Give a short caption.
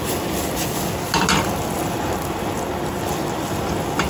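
Strips of butternut squash frying in oil in a stainless steel sauté pan over a gas flame, with a steady sizzle.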